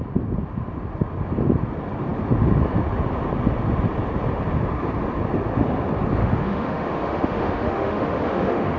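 Wind buffeting the microphone in uneven gusts over a steady rush of water.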